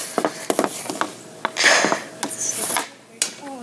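Hockey stick shot off a plastic shooting pad: several sharp knocks and clacks of the stick blade striking the pad and puck, with the puck hitting the net or the ground.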